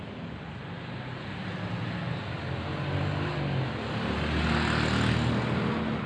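Street traffic: a motor vehicle's engine draws near and passes close by, loudest about four and a half seconds in.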